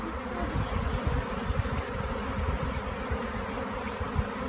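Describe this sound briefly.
A honeybee swarm buzzing: a steady, dense hum of many bees in the air around the disturbed swarm, with a few soft low bumps.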